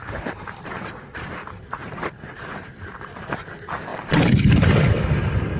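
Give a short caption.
Homemade salute-can firework going off.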